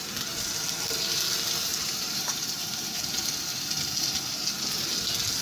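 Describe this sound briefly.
Raw meat patties (köfte) sizzling in a well-heated non-stick frying pan with a little oil, searing on contact.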